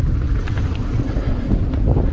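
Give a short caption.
Mountain bike rolling fast down a dirt track: wind buffeting the camera microphone as a heavy rumble, with tyre noise on the hardpack and scattered small rattles and clicks from the bike.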